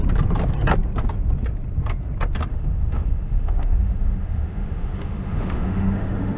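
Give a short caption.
A truck driving over a rough, rutted dirt road, heard from inside the cab: the engine runs under a steady low rumble, with many knocks and rattles as the truck bumps along.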